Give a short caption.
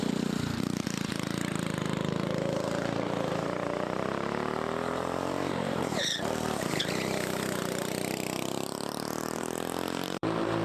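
Tillotson 212 single-cylinder go-kart engine revving hard, its pitch rising and falling repeatedly as the kart accelerates and backs off, with two brief sharp drop-outs in the sound.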